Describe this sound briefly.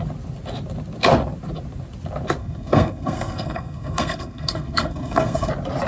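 Hands unboxing a bobblehead's cardboard box.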